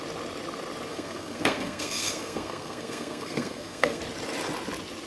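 Sliced onions and green chillies going into a simmering curry in a pressure-cooker pot and being stirred in with a wooden spatula: a steady sizzle, with a few sharp knocks and scrapes of utensils against the pot.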